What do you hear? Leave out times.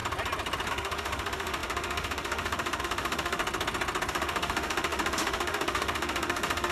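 Diesel tractor engine running steadily close by, with a fast knocking rattle.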